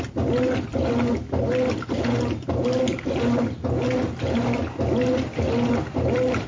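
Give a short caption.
Consul CWE13AB 13 kg top-load washing machine agitating a soaked queen-size duvet on its duvet cycle.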